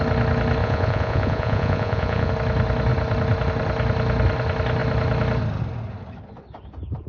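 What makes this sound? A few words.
tractor engine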